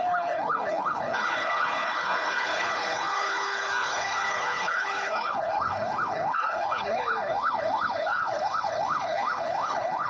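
Vehicle siren in a fast yelp, sweeping up and down about three or four times a second. A steady vehicle horn is held over it from about one and a half seconds in to about five and a half seconds in.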